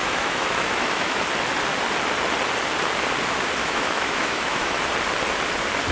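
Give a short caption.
Heavy rain falling steadily, a dense even hiss.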